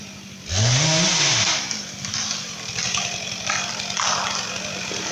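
A chainsaw revs up and back down for about a second, then several faint cracks and snaps of wood as the cut tree begins to tip over.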